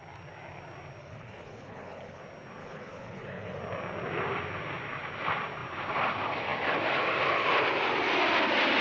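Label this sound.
jet aircraft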